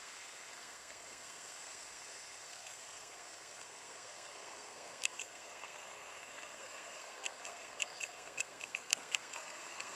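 Steady hiss of a passenger train rolling away along the track. From about halfway there is a run of short, high squeaks at irregular intervals.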